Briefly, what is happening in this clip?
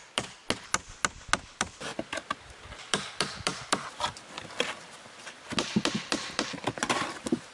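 Hammer driving nails into wooden boards laid on a pallet.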